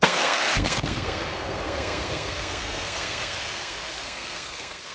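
A buried ANFO explosive charge detonates with a sudden sharp blast about a quarter second in and a second crack just after. A long rushing noise follows and slowly fades.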